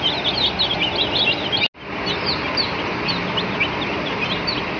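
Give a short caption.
A crowd of baby chicks peeping, many short high chirps overlapping without pause.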